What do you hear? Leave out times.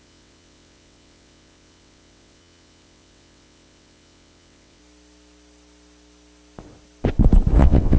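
Steady electrical hum from the sound system over near silence.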